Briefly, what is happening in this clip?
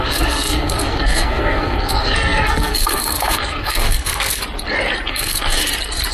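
Mountain bike riding off pavement onto a dirt trail covered in dry leaves: tyres rolling over leaves and dirt, with the bike rattling and clicking irregularly over the rough ground, and a low rumble of wind on the microphone.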